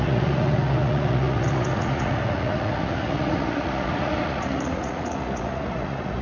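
DRS Class 68 diesel-electric locomotive hauling a railhead treatment train, its engine giving a steady low drone that gradually fades. Faint high chirps come in short clusters every few seconds.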